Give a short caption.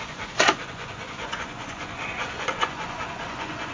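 Yellow Labrador retriever panting close to the microphone.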